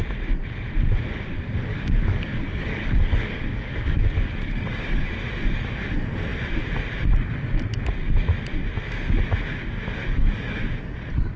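Haflinger horse's hoofbeats at speed on a dirt track, a regular run of low thumps with the tack and rider moving in time. Wind rushes steadily on the microphone.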